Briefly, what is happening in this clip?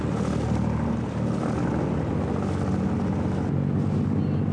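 Boat engine running steadily with an even, low drone.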